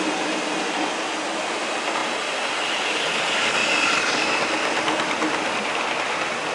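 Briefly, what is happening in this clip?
OO gauge model trains running on the layout's track.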